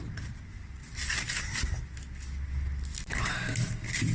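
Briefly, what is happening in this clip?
Hands handling a ball of bread dough in an oiled glass bowl and a roll of plastic cling wrap. The sounds are light rustling and crinkling.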